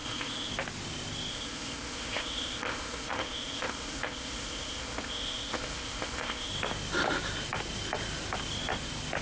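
Crickets chirping at night in a steady pulsing rhythm, over scattered sharp clicks and knocks, with one louder knock near the end.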